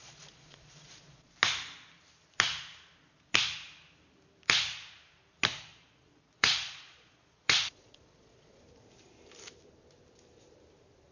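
A hand tool striking wood seven times, about once a second, each blow sharp with a short ringing decay.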